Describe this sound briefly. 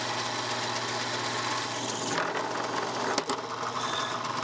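Benchtop drill press running and boring a hole through a white PVC plug.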